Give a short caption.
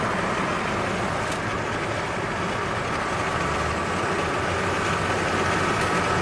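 2011 Toyota Camry heard from inside the cabin while being driven.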